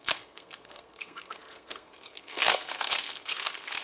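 Clear plastic wrap on a small plastic slime container being handled and peeled, a run of sharp crinkles and crackles that grows into a louder cluster about two and a half seconds in.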